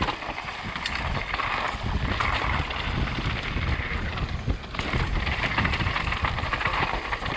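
Wind rushing over the camera microphone and mountain bike tyres rolling fast over a dirt trail, with scattered sharp clicks and knocks as the bike goes over bumps.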